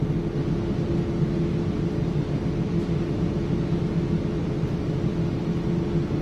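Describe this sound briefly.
Cabin ride noise of a 2009 NABI 40LFW hybrid transit bus under way: a steady drone of the drivetrain with a constant low hum and road noise.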